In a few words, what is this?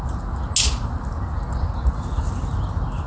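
wood fire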